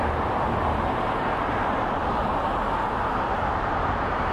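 Steady rushing noise inside a car cabin, loud and even, with a low hum underneath.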